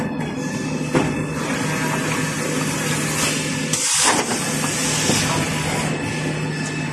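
Toilet paper and kitchen towel rewinding line running: a steady machine din of noise with a constant low hum, briefly breaking off about halfway through.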